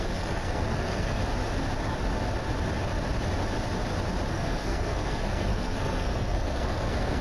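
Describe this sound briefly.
Steady running noise heard inside a Sapporo Municipal Subway Namboku Line car, a rubber-tyred metro train under way.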